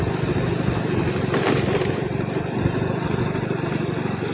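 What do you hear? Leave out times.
Small motorcycle engine running steadily with wind and road noise while riding on a concrete road.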